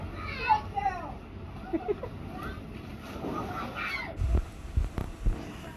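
Children's voices, high-pitched calls and chatter, at play on a wet inflatable slide, with a few low thumps in the second half.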